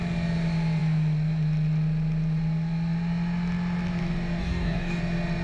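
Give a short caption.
BMW S1000R's inline-four engine heard on board at track speed.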